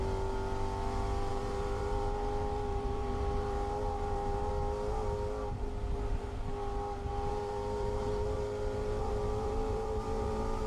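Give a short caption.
Stinger Mustang race car's engine heard from inside the cockpit, pulling hard at full throttle and climbing in pitch.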